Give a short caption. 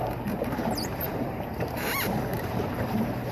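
Pedal paddle boat moving across a lake, its paddle wheel steadily churning and splashing the water, with wind buffeting the microphone.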